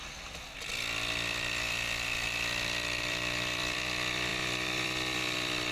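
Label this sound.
scooter engine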